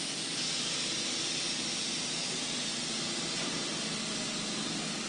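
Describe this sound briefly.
Subway trains running through the station, with a steady rumble.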